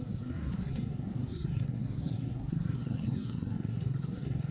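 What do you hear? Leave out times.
Lesser whistling ducks giving scattered short, thin whistled calls, over a steady low rumble.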